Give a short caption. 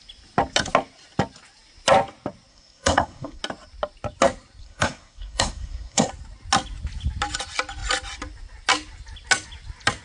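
Chopping on a wooden board.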